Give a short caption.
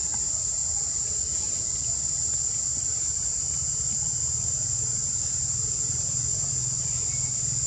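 Insects droning continuously at one high, unchanging pitch, over a low steady rumble.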